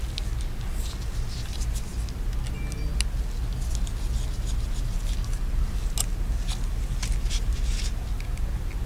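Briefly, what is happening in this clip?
Scattered light metallic clicks and ticks as a precision screwdriver turns out the tiny screws holding the back plate of an iPhone 6s Plus display, and the display is handled. A steady low hum runs underneath.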